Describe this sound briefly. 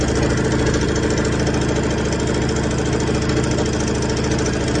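Sewing machine running steadily, stitching quilt patches that are fed through one after another without stopping.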